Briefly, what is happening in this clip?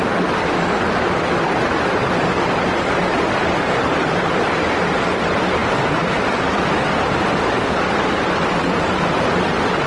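Shallow burn running steadily over rocks and fallen logs.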